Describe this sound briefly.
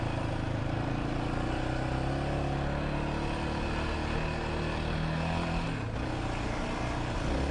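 Yamaha Raptor 700 ATV's single-cylinder engine running hard on a trail, its pitch climbing and dropping again and again with throttle and gear changes.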